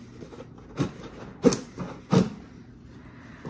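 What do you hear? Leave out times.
Cardboard shipping box being opened with a folding knife on a wooden table: soft scrapes and rustles of the knife on packing tape and cardboard.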